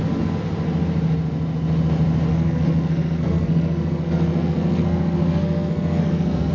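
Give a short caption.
Mercedes-Benz O405GN articulated city bus running with a steady low engine drone.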